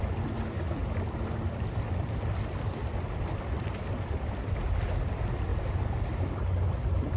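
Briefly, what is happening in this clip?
Shallow stream flowing over rocks: a steady rush of running water.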